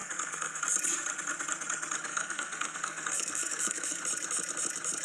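Vintage hit-and-miss stationary engine running with a steady, rapid mechanical clatter that cuts in suddenly at the start.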